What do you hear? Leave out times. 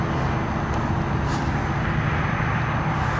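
Steady road traffic noise.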